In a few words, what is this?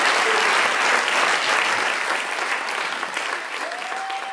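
applause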